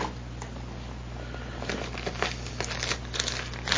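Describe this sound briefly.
Plastic postal mailer bag crinkling and tearing as it is cut open with a folding knife.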